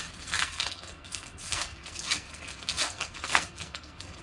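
Foil wrapper of a Panini Select football card pack crinkling and rustling in a quick run of short bursts as the pack is opened and the cards are slid out.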